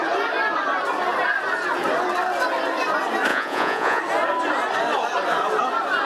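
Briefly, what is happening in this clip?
A crowd of children chattering, many voices overlapping at once without letup.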